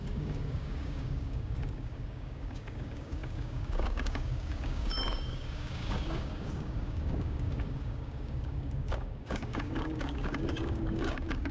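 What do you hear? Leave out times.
City street traffic: a steady low rumble with car engines running nearby.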